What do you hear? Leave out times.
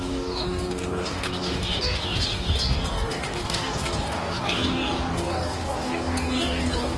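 Small birds chirping and twittering now and then over a low, steady background hum.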